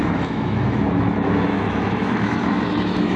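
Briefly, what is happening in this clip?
Several dirt-track race trucks running at speed around an oval. Their engines swell as the pack passes and fade as it goes around, several times over.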